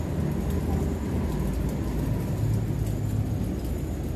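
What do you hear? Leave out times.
A steady low rumble with a faint hum.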